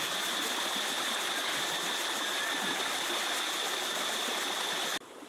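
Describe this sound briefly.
Steady outdoor ambience: an even rushing noise under a continuous high-pitched whine.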